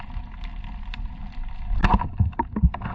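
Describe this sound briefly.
Water rumbling and gurgling, with a dense low rumble and many small crackles.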